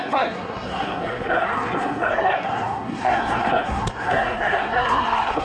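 Several voices shouting and calling out over one another during a kickboxing bout, with one sharp smack of a blow landing about three and a half seconds in.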